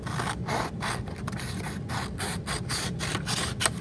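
Scissors cutting through a sheet of plain paper in a run of short, evenly repeated snips, about four a second, trimming off a strip along a fold.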